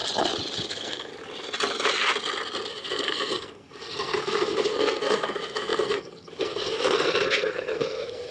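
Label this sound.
toy RC truck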